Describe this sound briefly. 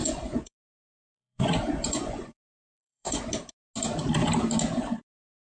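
Computer keyboard keys and mouse clicks picked up by the desk microphone, coming in six short clusters of sharp clicks, each cut off abruptly into dead silence by a noise gate.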